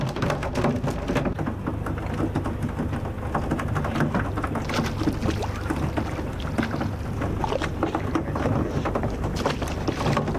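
Charter fishing boat at sea: a steady low engine hum under constant splashing and crackling water noise, with many small clicks.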